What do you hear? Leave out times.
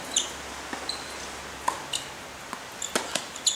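Tennis rally on a hard court: sharp hits of racket strings on the ball and ball bounces at irregular intervals, with several short high squeaks from shoes on the court surface.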